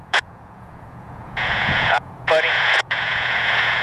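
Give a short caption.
Unlimited hydroplane's turbine engine running at speed on the water, a loud rushing noise with a thin high whine that slowly falls in pitch.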